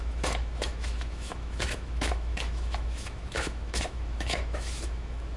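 Tarot cards being shuffled by hand: a string of crisp, irregular card flicks, a few each second, that stop shortly before the end.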